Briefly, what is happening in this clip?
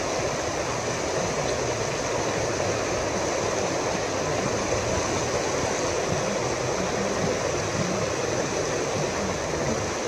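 Steady rush of flowing river water.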